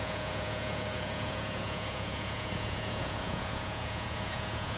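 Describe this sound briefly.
Farm tractor engine running steadily at harvest work, with a steady whining tone over a broad rushing noise.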